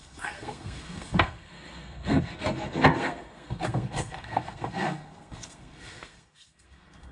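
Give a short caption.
Hand work on timber: wooden pieces and hand tools knocking and tapping at irregular moments.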